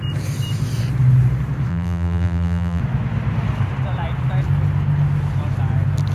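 A steady low motor hum, swelling briefly louder about a second in.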